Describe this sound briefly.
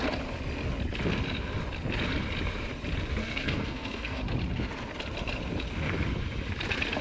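Wind buffeting the camera microphone while a mountain bike rolls down a dirt and gravel trail, its tyres running over the surface, with scattered clacks and rattles from the bike over bumps.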